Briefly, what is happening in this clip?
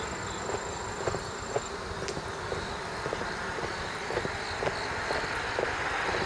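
Two road vehicles pass by, one after the other.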